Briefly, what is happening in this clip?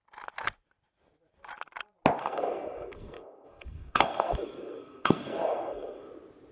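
Gunfire on a shooting range: a few light clicks of gun handling.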